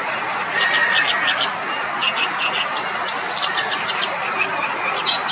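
Outdoor birdsong: small birds chirping in quick clusters of short high notes, with a thin steady whistle about half a second in, over a steady background hiss.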